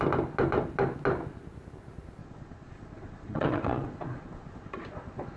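Spatula scraping and knocking against a frying pan as onions are stirred, a handful of quick strokes in the first second and a half. About three and a half seconds in, a glass pan lid is lifted off and handled with a clatter, followed by a few lighter knocks.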